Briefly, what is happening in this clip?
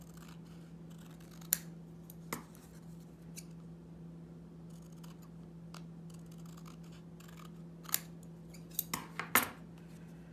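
Small craft scissors snipping a thin piece of cardstock: a few sharp separate snips.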